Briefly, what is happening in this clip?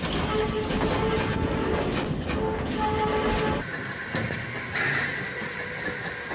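A steam train running: rattling and clatter inside a vintage carriage with a steady tone. After a sudden change, the steam locomotive's steady hiss follows, with several high wavering squeals over it.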